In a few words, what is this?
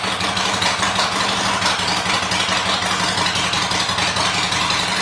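motorcycle engine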